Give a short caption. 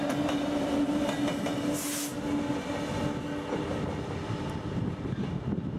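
Class 66 diesel locomotive running light, its two-stroke V12 diesel engine growing louder as it approaches, with a steady low engine note and its wheels clicking over rail joints and points as it passes at low speed.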